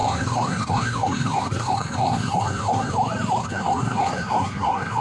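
An emergency siren in a fast up-and-down yelp, about three sweeps a second, over a low rumble of vehicles.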